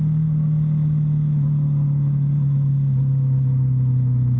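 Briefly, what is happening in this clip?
Motorcycle engine heard from the bike the camera rides on, accelerating through the gears.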